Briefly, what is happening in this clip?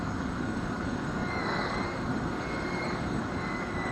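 Electric motor and propeller of a Bixler RC foam plane in flight, a thin steady whine over rushing air noise. The whine's pitch wavers a little.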